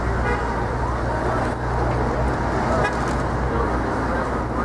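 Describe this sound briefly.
Busy city street traffic: a steady wash of cars and buses passing.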